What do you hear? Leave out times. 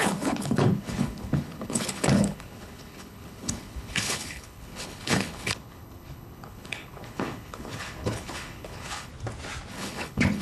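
Packing a suitcase by hand: clothes rustling as they are pushed in, zipper runs and the clicks and knocks of handling the case, in many short strokes.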